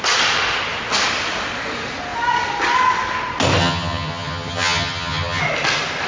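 Hockey puck and sticks knocking against the rink boards, four sharp knocks echoing in the arena. The loudest, with a deep thud, comes a little past halfway.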